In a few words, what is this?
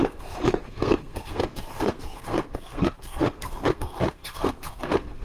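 ice chewing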